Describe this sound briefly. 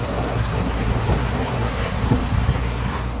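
BMW M20 straight-six with Dbilas Dynamic individual throttle bodies and a Flowmaster exhaust, idling steadily.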